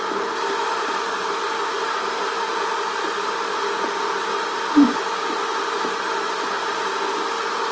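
Steady low background hiss with a faint hum, and one short faint sound about four and a half seconds in.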